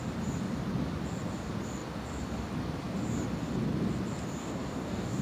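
Night insects chirping: short, high chirps at irregular intervals, over a low, steady rushing background.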